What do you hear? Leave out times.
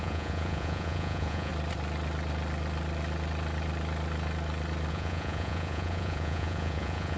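Suzuki Multicab's F6A three-cylinder engine running steadily, heard at the tailpipe, broken by random misfires that sound as an irregular "tak... takatak... tak" in the exhaust.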